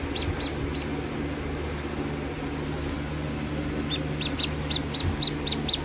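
Newly hatched Rhode Island Red chick peeping: a quick run of short, high peeps at the start, then a longer run of about ten peeps near the end, over a low steady hum.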